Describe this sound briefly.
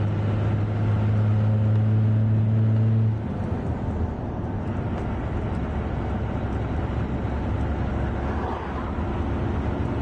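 Inside the cab of a Dodge 2500 pickup, its 12-valve Cummins inline-six turbodiesel drones at highway speed under the load of a towed bulldozer, with road noise. The engine's low hum climbs slightly.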